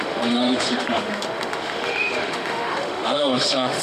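People's voices talking against outdoor street background noise, louder for a moment about three seconds in.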